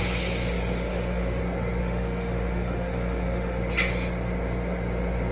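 Steady low hum of an M7 railcar's onboard equipment heard inside its small restroom. About four seconds in there is one brief, sharp hiss.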